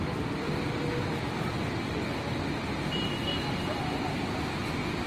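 Steady city traffic rumble and urban background noise, with a faint short high tone a little after three seconds in.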